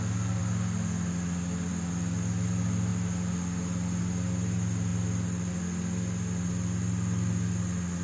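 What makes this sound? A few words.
mechanical hum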